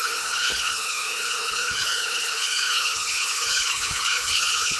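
HISINGY StarGazer micro FPV quadcopter hovering, its motors and propellers making a steady high-pitched whine. The pitch wavers slightly as the throttle is held for the hover.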